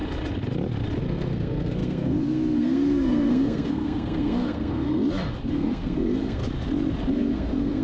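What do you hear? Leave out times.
Gas Gas EC 250 two-stroke enduro bike engine running hard off-road, its revs rising and falling constantly as the throttle is worked over rough ground.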